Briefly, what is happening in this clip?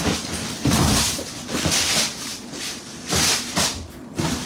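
Irregular rustles and knocks of boxes and plastic-wrapped packages being handled and moved.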